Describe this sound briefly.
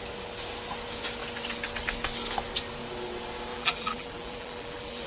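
Small clicks and taps of tiny screws, plastic spacers and a circuit board being handled and pressed against wood.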